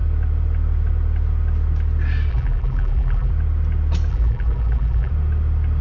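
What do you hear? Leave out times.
Toyota Supra's engine heard from inside the cabin, its note falling as the car slows, with a few quick rises in pitch along the way.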